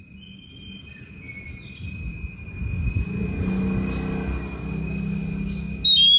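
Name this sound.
magpie-robin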